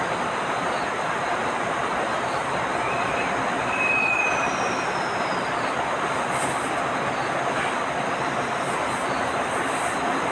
Place:
Ruifang, a place surrounded by natural enviroment.
Recording:
Taiwan Whistling Thrush's sound mainly.
Situation:
Early at morning, before sunrise.
Techniques:
Realme narzo A50